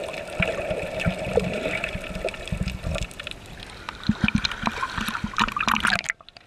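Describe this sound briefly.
Underwater water noise heard through a camera's waterproof housing: a muffled wash of moving water and bubbles with scattered small clicks.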